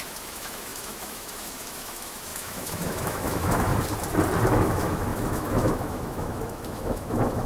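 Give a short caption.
Steady rain with two long rolls of thunder.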